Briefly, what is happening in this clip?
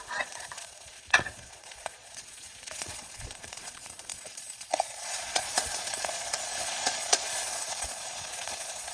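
Beef and mixed vegetables stir-frying in a hot pan. A run of sharp taps comes first.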